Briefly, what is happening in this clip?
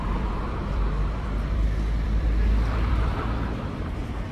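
Street traffic: a car passes close by.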